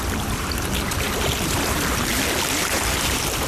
Pirita Beach Tallinn, waterfront
recording from the Sonic Surveys of Tallinn workshop, May 2010